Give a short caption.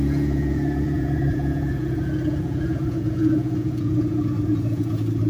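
Turbocharged Subaru EJ flat-four engine running while the car is driven, heard from inside the stripped-out cabin.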